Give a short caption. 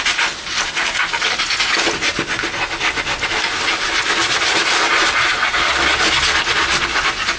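A sponge scrubbing plastic multimeter case parts in a sink of soapy water: irregular rubbing and swishing, with a few sharper knocks.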